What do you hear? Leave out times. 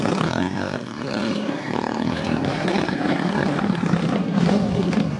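Racing kart engines running hard on track, their pitch rising and falling as the karts accelerate and brake.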